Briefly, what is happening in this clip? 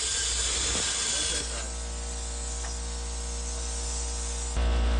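Bestarc BTC500DP plasma cutter torch hissing steadily as it cuts through the steel of a Jeep JK frame rail.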